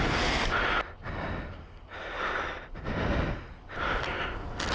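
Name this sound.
pressure washer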